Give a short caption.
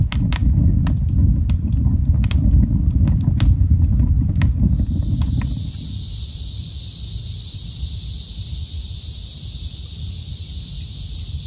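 A fire burning in a metal fire pit: a low rumble of flame with scattered pops and crackles.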